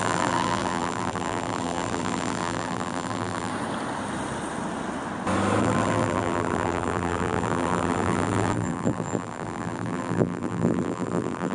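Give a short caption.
Street ambience of road traffic going by, its character changing abruptly a few times as the recording is cut.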